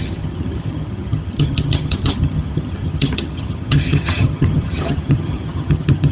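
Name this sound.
clicks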